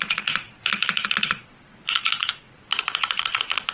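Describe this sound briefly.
Typing on an OTD 356 mini mechanical keyboard with lubed Cherry Vintage Black linear switches, an aluminium plate, no sound dampening and DCS-profile keycaps.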